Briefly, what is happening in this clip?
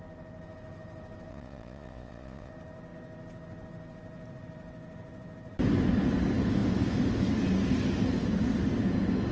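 A steady motor hum with a constant tone.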